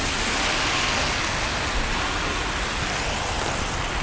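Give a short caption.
Street traffic.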